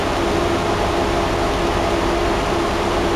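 Steady background hiss with a faint low hum: room tone with no distinct sound events.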